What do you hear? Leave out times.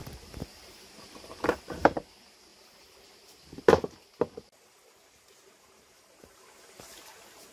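Shallow stream trickling over rocks, with hands sloshing and splashing in the water and several sharp knocks and splashes as stones are moved.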